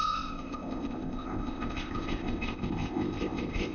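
A brief ringing tone at the very start that dies away within about half a second, then a steady rhythmic mechanical clatter of several beats a second, like a machine running.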